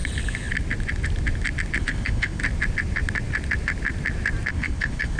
Jens' Place, Rogovo Rema, Mikro Papingo - Tadpoles
I'd be fascinated to know what is going on here. Recorded with a hydrophone I can hear tadpoles nibbling from a spawn covered branch and tail twitching, but I can't place the sounds which appear to be air expulsion. It was a glorious couple of hours and this clip is just a short example. I can also hear audible signals of cicadas and frogs vocalising.